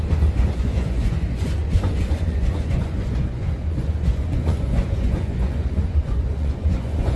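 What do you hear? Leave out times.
Open gondola freight wagons of a pig-iron train rolling past close by: a steady low rumble with the clickety-clack of wheels over the rail joints.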